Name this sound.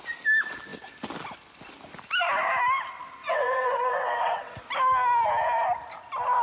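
dog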